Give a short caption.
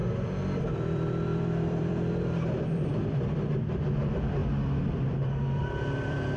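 KTM X-Bow GT4 race car's turbocharged four-cylinder engine at racing speed, heard from inside the cockpit: the engine note climbs under hard acceleration and drops back at each gear change, over and over, with road and wind noise underneath.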